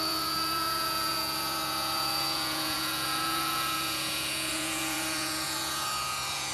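Radio-controlled scale model Westland Lynx helicopter in flight: a steady whine from its drive and rotors, made of several held tones that slide slightly lower in pitch in the second half.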